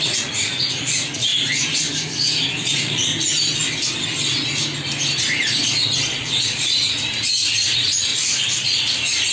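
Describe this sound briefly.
Cockatiels chirping and chattering, a dense stream of short high chirps and quick squeaky glides overlapping, over a low steady hum.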